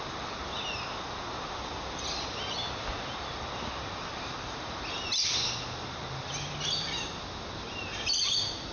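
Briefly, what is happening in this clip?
Birds calling in the trees.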